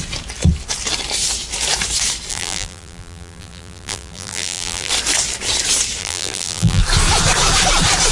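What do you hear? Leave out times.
Gloved hands handling soft yeast dough on a work surface: a rustle of cloth or wrap early on, a quick run of soft pats as a dough ball is pressed flat, and a longer stretch of rubbing as the dough is worked back into a ball.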